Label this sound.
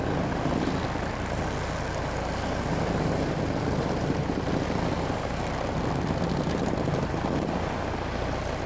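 truck engine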